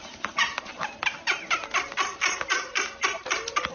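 Chickens pecking rapidly at a tablet's glass screen: a quick run of sharp taps, about four or five a second.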